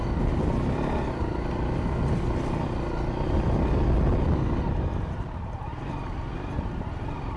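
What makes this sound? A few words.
motorcycle engine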